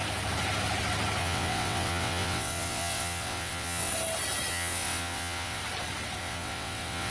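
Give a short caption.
Portable bandsaw sawmill running, its stationary diesel engine driving the band blade with a steady hum.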